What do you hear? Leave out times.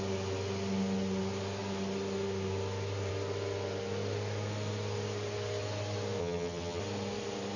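Bissell PowerForce Bagless Turbo upright vacuum cleaner running steadily as it is pushed over carpet: a constant motor hum under a rush of air.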